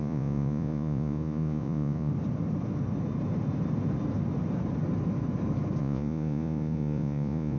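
Steady drone of a fixed-wing aircraft's engines, heard from inside the cabin.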